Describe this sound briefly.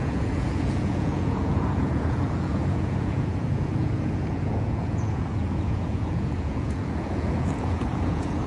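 Road traffic.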